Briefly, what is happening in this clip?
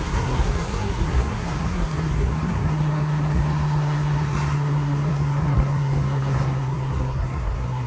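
Maserati GranTurismo's V8 engine running at a light cruise, its note slowly sinking as the car eases off.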